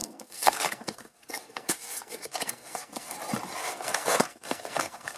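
Cardboard toy box and its plastic packaging being handled and opened by hand: a busy run of rustling, scraping and clicking.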